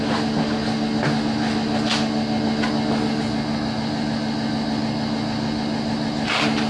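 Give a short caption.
A few sharp clicks and knocks from hands working in a VW Beetle's engine bay around the carburetor linkage.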